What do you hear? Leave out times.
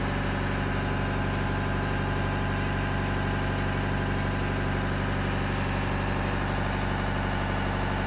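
Engine of an aerial work platform (personnel boom lift) running steadily while its boom is worked from the ground control panel.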